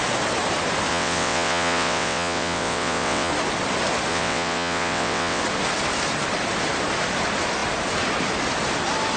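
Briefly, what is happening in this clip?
Tsunami surge sweeping through a town: a loud, steady roar of rushing water and churning debris.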